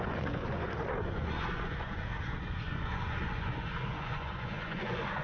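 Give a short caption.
A CH-47 Chinook tandem-rotor helicopter flies overhead, its rotors and engines running steadily.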